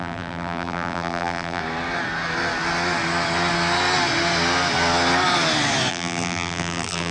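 Honda AX-1's single-cylinder four-stroke engine revving hard as the motorcycle accelerates up through the gears, its pitch rising and dropping back several times and growing louder as it comes close. A short sharp click near the end.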